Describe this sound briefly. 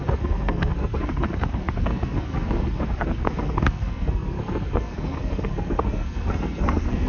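Motorcycle engine revving hard as the bike accelerates from a standstill.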